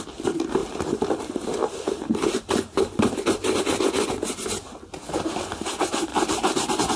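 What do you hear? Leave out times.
Shoe polishing on leather: rapid back-and-forth rubbing strokes.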